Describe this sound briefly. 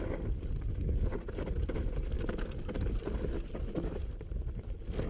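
Mountain bike riding fast down a rough dirt and rock trail: a steady rumble of wind and tyre noise on the camera microphone, with constant rattling and knocks from the bike over the bumps.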